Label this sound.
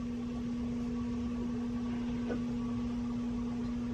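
hum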